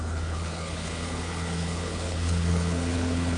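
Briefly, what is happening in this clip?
Steady low hum of a running motor or engine.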